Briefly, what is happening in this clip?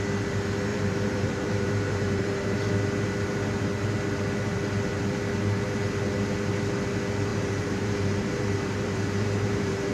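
Steady mechanical drone of a septic-tank suction machine's engine and vacuum pump running, with a constant low hum and a few steady tones.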